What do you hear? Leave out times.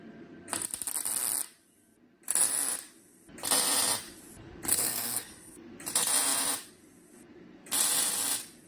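Welding arc laying tack welds on an exhaust J-pipe.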